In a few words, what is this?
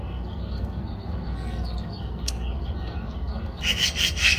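magpie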